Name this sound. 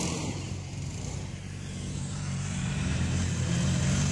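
ATV engine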